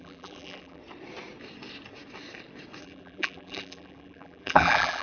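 Person chewing food with a few small mouth clicks, then a sharp, loud breath near the end, a reaction to the heat of chili paste.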